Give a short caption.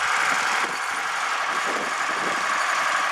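Farm tractor's diesel engine running steadily with a knocking clatter.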